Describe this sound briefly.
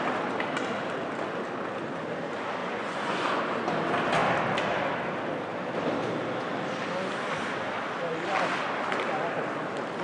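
Ice hockey game in play in an indoor rink: sticks, puck and bodies knock and thud against the boards in frequent sharp impacts, under a continuous hubbub of players' and spectators' voices.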